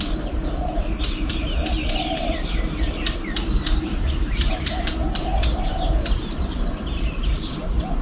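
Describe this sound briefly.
Garden birds calling around a bird table, with many short high chirps throughout.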